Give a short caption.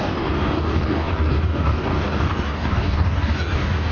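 Loaded ethanol tank cars of a long freight train rolling past close by: a steady, unbroken noise of steel wheels running on the rails.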